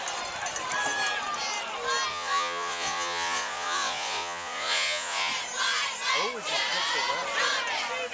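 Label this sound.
crowd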